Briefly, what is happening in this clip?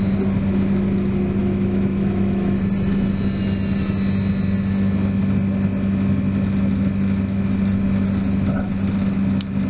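Trolleybus running between stops.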